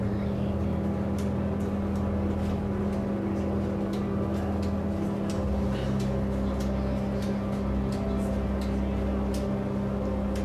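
A steady low hum underneath scattered light clicks and snaps of playing cards being handled and dealt onto a table.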